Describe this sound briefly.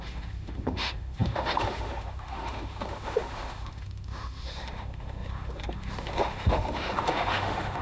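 A hooked redfish splashing at the surface beside a boat and being scooped into a landing net, water splashing with several sharp knocks.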